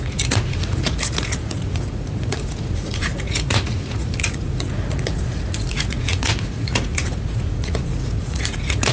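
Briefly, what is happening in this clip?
Baseball trading cards and their pack wrappers being handled: faint, irregular sharp clicks and snaps throughout, with some crinkling and tearing of wrappers.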